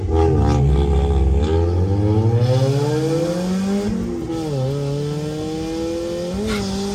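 Mazda Miata's four-cylinder engine accelerating, heard from inside the cabin: the revs climb steadily, then drop briefly at gear changes about four seconds in and again near the end.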